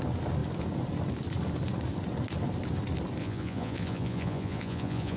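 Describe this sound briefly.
Split logs burning in a wood stove's open firebox: a faint low rumble of flame with scattered sharp crackles and pops throughout.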